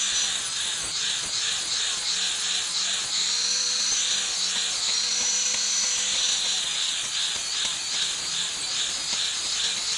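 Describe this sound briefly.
Power tool running with a loud grinding hiss, its motor note sagging and recovering again and again as it is pressed to the work.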